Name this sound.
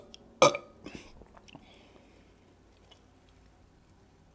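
burp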